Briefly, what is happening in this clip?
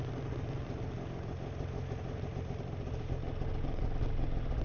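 Snowmobile engine running, its revs rising and falling several times.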